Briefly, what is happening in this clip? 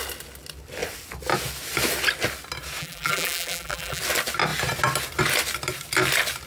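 Hands stretching and tearing a thick, fluffy orange slime, giving a run of crackles and tearing sounds. After a brief break, hands pressing and kneading a large mass of blue slime in a bowl, with loud, rapid pops and squelches.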